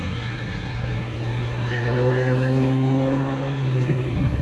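Cars driving slowly past one after another with a steady low engine rumble. One engine swells louder as it passes, about two to three seconds in.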